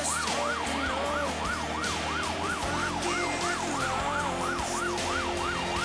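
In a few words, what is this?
fire engine siren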